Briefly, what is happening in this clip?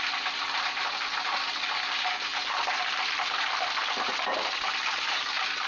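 Hot deep-frying oil in a wok bubbling and crackling steadily, the oil left after pre-frying battered shrimp.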